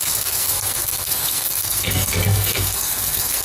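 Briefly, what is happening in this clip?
Ribeye steak sizzling in olive oil in a hot non-stick frying pan, a steady hiss, with a few knocks as metal tongs shift the meat in the pan.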